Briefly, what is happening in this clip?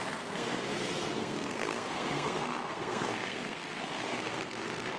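Several pit bike engines racing together on a dirt track, a loud, dense and steady din.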